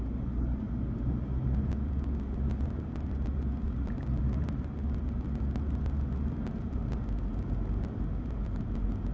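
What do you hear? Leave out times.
Cabin noise of a Toyota Hilux driving along a country road.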